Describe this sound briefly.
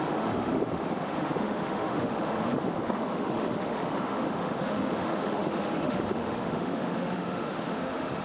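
Car ferry Shirashima's engines and propellers running with a steady, loud rumble and a faint steady whine above it.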